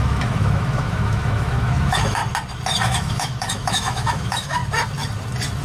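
Quick clicks and scraping taps of a utensil working olive oil around an aluminium saucepan, starting about two seconds in, over a steady low hum.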